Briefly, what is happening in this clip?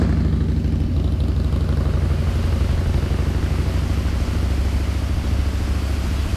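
A motorcycle riding past.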